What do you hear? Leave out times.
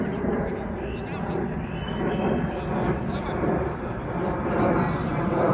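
Indistinct, distant chatter of several voices over a steady outdoor background, with no clear words.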